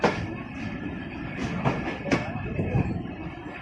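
Passenger train running along a station platform, heard from a coach: a steady rumble with a faint high whine and several sharp wheel clacks over the rail joints at uneven intervals.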